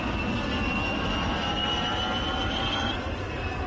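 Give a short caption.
Jet airliner engines: a steady rumble with a high whine that slowly rises in pitch.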